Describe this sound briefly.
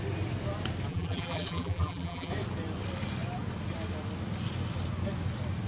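Small engine of a ride-on infield groomer running steadily, with people's voices chattering in the background.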